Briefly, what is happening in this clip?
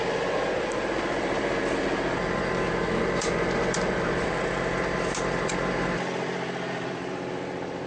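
Sailing yacht's engine running steadily under way.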